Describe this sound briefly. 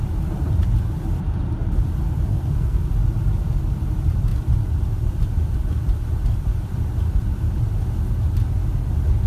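Steady low rumble of a car driving, heard from inside the cabin: tyre and engine noise on a winding road.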